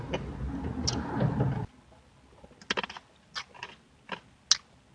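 Close-miked chewing of soft food for about two seconds, stopping abruptly, followed by several sharp, wet mouth clicks and smacks.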